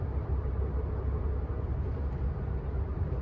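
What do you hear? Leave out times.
Scania N94UD double-decker bus engine and ZF Ecomat five-speed automatic gearbox running steadily under way, a constant drone with a couple of steady tones and a few light rattles.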